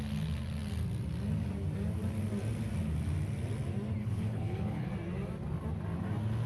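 Engines of several demolition derby cars running and revving in the arena, a loud, steady rumble, with crowd voices above it.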